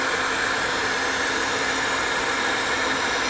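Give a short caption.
Hot air rework station blowing steadily while desoldering a small electrolytic capacitor from a circuit board: an even airy hiss with a low hum from its blower.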